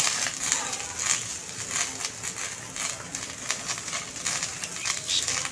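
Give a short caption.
Fresh fenugreek leaves dropped in handfuls into a kadai of brinjal frying in mustard oil, rustling and crackling.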